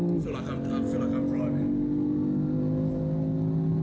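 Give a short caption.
BMW engine heard from inside the cabin on a fast lap, pulling hard with its pitch climbing steadily and dropping sharply at each upshift.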